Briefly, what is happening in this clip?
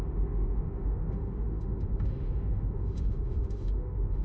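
Steady low road and tyre rumble inside the cabin of a moving car.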